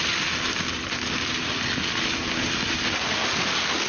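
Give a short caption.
Dry leaf litter crunching and rustling underfoot as people walk steadily through it, a continuous crackling shuffle.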